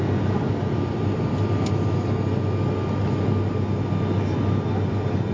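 Airliner's engines and the rush of air, heard inside the cabin in flight: a steady drone with a constant whine at one pitch. A brief click about one and a half seconds in.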